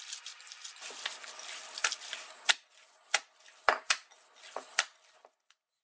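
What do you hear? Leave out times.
Minced beef-and-pork mixture being worked by gloved hands in a glass bowl.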